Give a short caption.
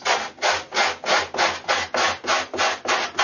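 Hand sanding.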